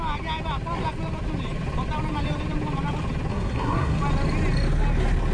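Wind rumbling on the phone's microphone, growing louder toward the end, with faint voices talking at a distance.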